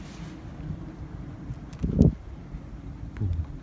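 Wind buffeting the microphone: a low rumble with a louder gust about two seconds in and a smaller one shortly before the end, with a few faint clicks.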